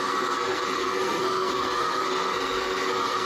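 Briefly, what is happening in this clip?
Handheld hair dryer running with a steady whine over the rush of air.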